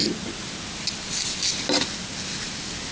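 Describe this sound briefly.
Rotating bezel of a Seiko 5 Sports watch ratcheting as it is turned by hand.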